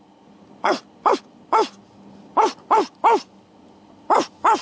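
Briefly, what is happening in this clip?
A man barking like a dog in short, sharp barks, about sixteen in quick groups of two or three, imitating a dog to scare reindeer off the road. A faint low hum from the car runs underneath.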